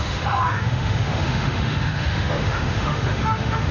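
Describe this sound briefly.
Busy street-market ambience: many voices talking at once over the steady low running of motorbike engines.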